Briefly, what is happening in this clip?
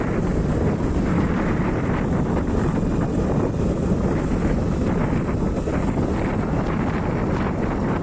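Wind buffeting the microphone and road rumble from a moving vehicle.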